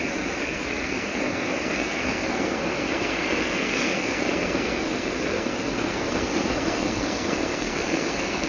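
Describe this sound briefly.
A blowtorch burning steadily, its flame noise swelling slightly now and then as it heats bitumen roofing.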